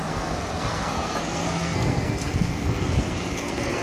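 Wind rumbling on the microphone, with a faint steady low hum underneath.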